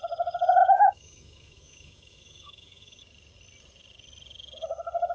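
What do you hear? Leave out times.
Great horned owl calling.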